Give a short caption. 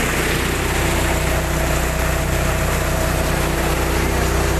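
Engine-driven mustard thresher running steadily while harvested mustard plants are fed in and threshed; the engine note holds a constant pitch.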